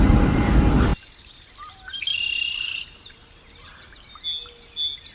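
A loud rushing noise cuts off abruptly about half a second in. After it, small songbirds chirp and call: quick high falling chirps, short whistled notes and scattered tweets.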